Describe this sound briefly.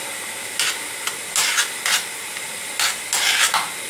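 A spoon stirring orange sauce in a stainless steel saucepan on a gas hob, with irregular scrapes and light clinks against the pan.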